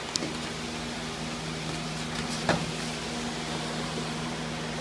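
Steady low hum over an even hiss, broken by two short knocks from gloved sparring, the louder one about two and a half seconds in.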